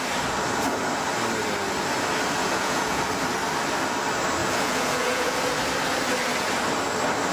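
TS2513 flatbed UV printer (2.5 m by 1.3 m bed) running as it prints, its print carriage with UV curing lamps traversing over the bed: a steady mechanical running noise with no pauses.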